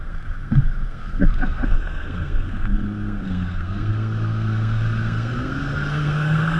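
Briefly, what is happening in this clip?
Jet ski engine pulling away from low speed.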